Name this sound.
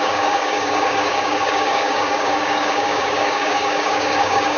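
lathe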